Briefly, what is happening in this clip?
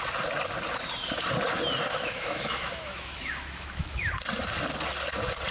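Water splashing and sloshing as macaques wrestle and move about in a pool.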